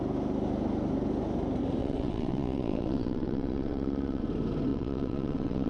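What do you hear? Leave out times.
Predator 212 single-cylinder four-stroke engine on a Craftsman GT5000 garden tractor, running steadily under load as the tractor drives along.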